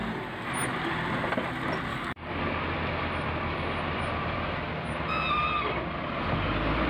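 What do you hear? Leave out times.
Caterpillar motor grader's diesel engine running steadily under load while the blade spreads gravel.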